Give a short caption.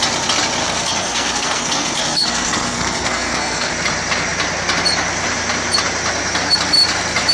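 Bulldozer diesel engine running steadily as the machine crawls on its hydrostatic drive, its steel tracks clattering with repeated short high squeaks.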